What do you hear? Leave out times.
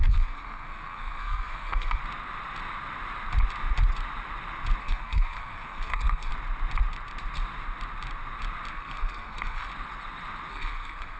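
Mountain bike rolling fast over a dirt singletrack trail: steady rolling noise broken by irregular low thumps and short rattling clicks as it hits bumps and roots.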